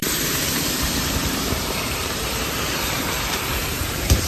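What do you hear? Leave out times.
Steady hiss of traffic on a rain-wet road.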